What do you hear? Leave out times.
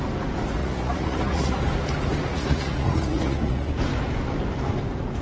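Water splashing as a baby elephant steps and shifts about in a shallow inflatable wading pool, in short scattered splashes over a steady low rumble.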